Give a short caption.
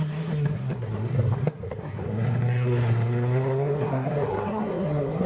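Subaru Impreza rally car's flat-four engine revving up and dropping back again and again as it is driven hard around a tight course.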